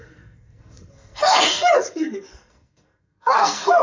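A person sneezing twice, about one and a half seconds in and again near the end, the first sneeze the longer of the two.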